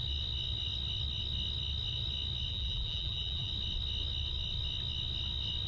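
Crickets trilling steadily, a continuous high-pitched chorus, over a low steady rumble of background noise.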